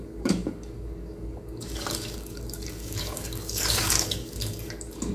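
Water poured from a plastic bottle into an aluminium pot of fish, a splashing stream for about three seconds that is heaviest near the end. It is preceded by a couple of sharp clicks from handling the bottle.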